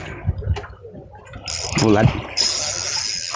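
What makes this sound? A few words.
fishing reel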